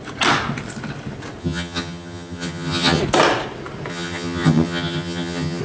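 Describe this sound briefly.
Irregular clicks, taps and rustles of wiring being handled by hand and pulled through a rubber wiring boot in a truck door jamb.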